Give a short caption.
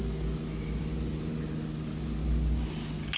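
Steady low electrical hum of room tone.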